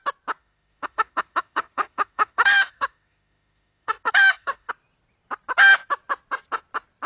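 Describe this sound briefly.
Junglefowl hen calling.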